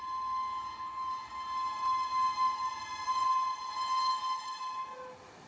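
Loud, long steady blast of a locomotive air horn, held for about five seconds over a low train rumble, then fading out. After a brief silence, a different, quieter steady tone starts near the end.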